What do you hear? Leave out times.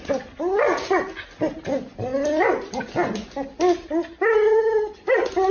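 Husky making a string of short whining yowls and grumbles while tugging on a rope toy.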